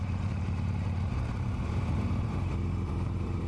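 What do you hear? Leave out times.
Harley-Davidson Iron 883's air-cooled V-twin running steadily under way, heard from the rider's seat.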